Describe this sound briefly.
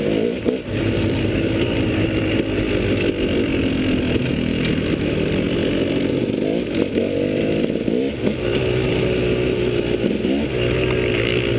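Off-road dirt bike engine heard close up while riding a trail, the revs rising and falling again and again with throttle and gear changes, with a few brief drops when the throttle is rolled off.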